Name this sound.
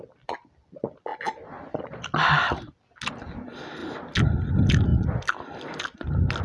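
eating sounds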